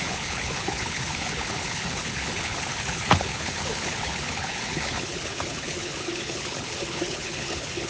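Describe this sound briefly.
Steady rush of flowing water from a stream or waterfall, broken by a few sharp knocks or clicks.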